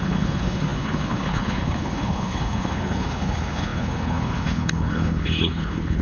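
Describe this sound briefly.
A motor engine running steadily with a low hum.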